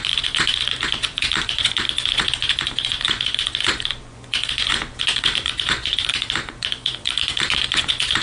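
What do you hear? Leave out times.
Neo80 mechanical keyboard with Pleiades Subuwu V2 switches on a POM plate, gasket-mounted with no foam and DCX keycaps, being typed on. A few single keystrokes come first.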